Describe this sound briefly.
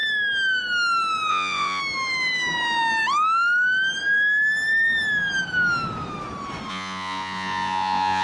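Fire engine siren on wail.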